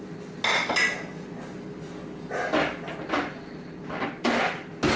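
Kitchenware clattering on a counter as a ceramic bowl and blender parts are handled: about seven sharp knocks, the loudest in the last second and a half.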